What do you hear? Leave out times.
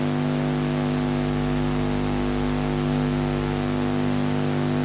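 Steady electrical mains hum with a buzzy stack of tones and a faint hiss, unchanging throughout: the noise floor of a transferred silent cine film, not a sound of the scene shown.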